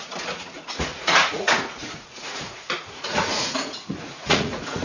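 Irregular clatter of dishes and cutlery being handled: a string of sharp knocks and clinks at uneven intervals.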